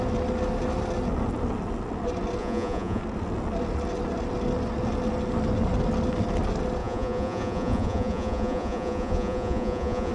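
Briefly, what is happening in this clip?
Electric bike's rear hub motor whining at one steady pitch over a rumble of wind and road noise.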